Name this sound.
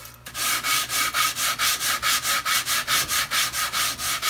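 hand sanding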